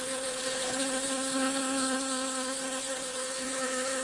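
A bee buzzing in one steady, unbroken drone, its pitch holding level throughout.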